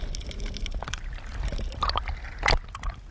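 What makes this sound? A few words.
underwater bubbles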